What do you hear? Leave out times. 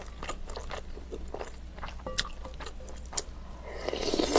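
Close-miked eating sounds of beef rice cake soup with glass noodles: soft chewing and wet mouth clicks.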